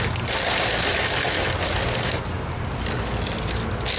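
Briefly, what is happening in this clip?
Radio-controlled scale rock crawler's small electric motor and geared drivetrain running in uneven bursts as it climbs over boulders.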